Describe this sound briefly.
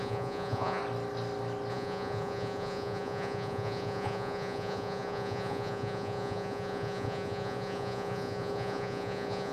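Air compressor running: a steady hum with a fast, even pulse.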